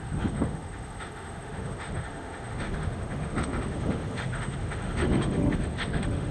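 Chairlift haul rope and chair grip clattering over a lift tower's sheave wheels as the chair passes: a run of uneven clicks and clacks over low wind rumble on the microphone, growing louder in the second half.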